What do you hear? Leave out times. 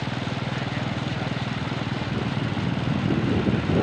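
Small motorcycle engine running steadily at an even speed while the bike rides through shallow floodwater, with a steady hiss underneath.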